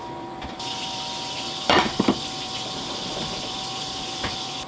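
Chicken thighs simmering in soy-based sauce in a frying pan under a glass lid: a steady high hiss of bubbling, with two sharp knocks about two seconds in. The hiss cuts off suddenly near the end.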